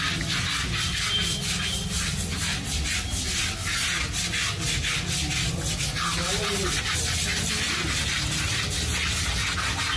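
Rhythmic scrubbing of an elephant's hide during its bath, a rough scraping stroke about three or four times a second.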